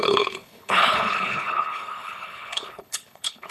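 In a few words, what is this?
burp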